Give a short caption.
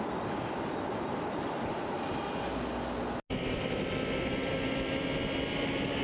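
Steady rushing road and wind noise of a vehicle driving along an asphalt road.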